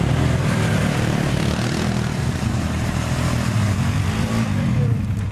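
Quad (ATV) engine revving up and down in repeated surges, trying to drive out of deep mud with its rear bogged down and sucked in while riders lift it.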